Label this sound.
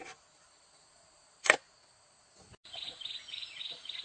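insects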